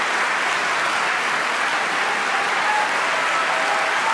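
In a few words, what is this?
audience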